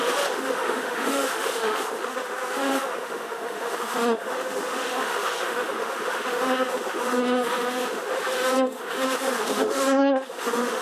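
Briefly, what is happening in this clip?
A honeybee swarm buzzing: a steady, dense hum of thousands of bees that swells now and then.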